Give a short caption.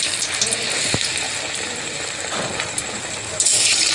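Battered brinjal slices sizzling as they deep-fry in hot oil in an aluminium kadai.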